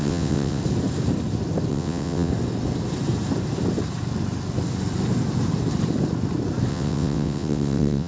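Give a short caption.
Motorcycle engine running steadily while riding at a constant pace, with wind rushing over the microphone.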